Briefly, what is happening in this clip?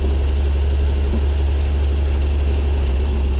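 1941 Chevrolet truck driving down the road.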